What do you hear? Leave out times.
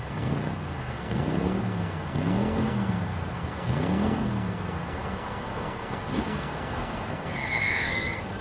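A car drifting. The engine revs up and down in rising and falling sweeps.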